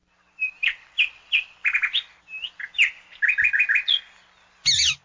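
Indian ringneck parakeet (rose-ringed parakeet) calling: a harsh screech at the start, then a quick run of short chirps, and two more harsh screeches near the end.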